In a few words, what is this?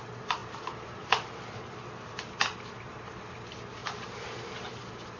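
plastic puzzle pieces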